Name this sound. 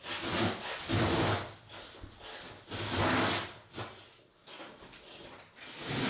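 tearing covering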